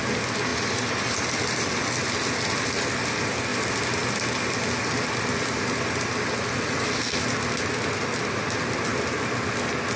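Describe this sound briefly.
Steady crackling sizzle of oil frying in a pan, over a steady low hum.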